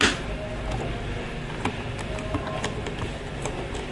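Two sharp clicks near the start, then light scattered ticks: a plastic-cased W3230 thermostat module being handled while a wire is fitted into its screw terminal block with a small screwdriver.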